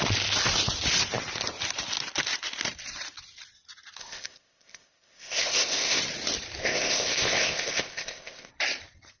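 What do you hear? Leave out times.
Dry corn leaves and husks, dried out by drought, crackling and rustling in irregular bursts.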